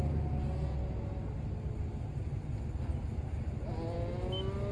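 Car engine idling steadily with a low rumble. About four seconds in, a rising engine note joins it, as of a car accelerating.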